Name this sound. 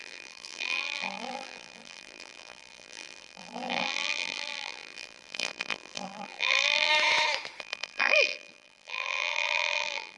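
sheep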